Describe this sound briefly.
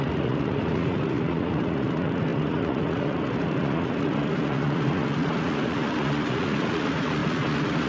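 Motorcycle engine running at a steady cruise, its note holding level throughout, over a constant rush of wind and road noise.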